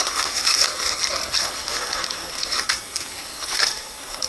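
Aluminum foil crinkling and crackling as it is folded and squeezed between the fingers into a thicker wad, with irregular small crackles and one sharper snap near the end.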